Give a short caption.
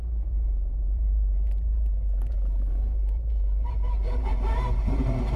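2005 Kia Sportage engine idling steadily with a low rumble, heard from outside the vehicle.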